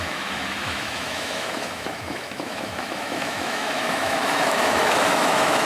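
A car drives past close by, its tyre and engine noise swelling to a peak near the end and then starting to fall away.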